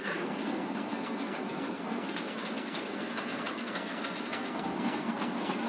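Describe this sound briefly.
Engine of a borewell-cleaning rig running steadily.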